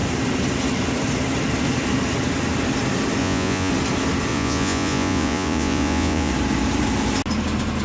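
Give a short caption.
MSRTC bus's diesel engine running under way, heard from inside the bus near the driver's cab as a steady drone with road noise.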